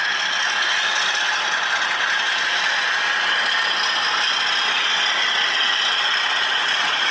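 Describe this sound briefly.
Model railway layout running: a steady whirr of small electric motors and gears, its pitch drifting slowly up and down.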